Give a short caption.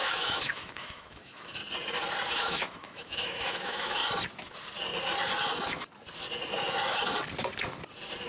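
Stanley No. 50 combination plane with a beading cutter taking repeated strokes along the corner of a wooden board.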